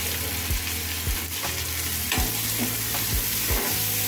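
Diced carrot and green capsicum sizzling in butter and oil in a frying pan, stirred with a steel spatula that scrapes and clicks against the pan at irregular moments.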